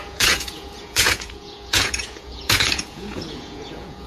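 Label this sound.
hoe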